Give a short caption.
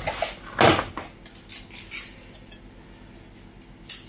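Green plastic egg slicer with metal cutting wires handled over a bowl: five sharp clicks and knocks.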